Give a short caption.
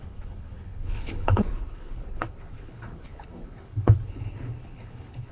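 Wooden blocks handled on a wooden workbench: a few sharp knocks as they are set down.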